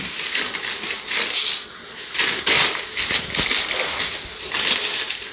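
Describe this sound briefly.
American Staffordshire terrier × American bulldog puppies play-wrestling on a concrete floor.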